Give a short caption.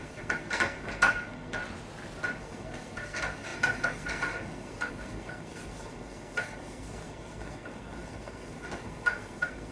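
Whiteboard eraser rubbed back and forth across a whiteboard in quick, irregular strokes, each stroke a short squeaky rub.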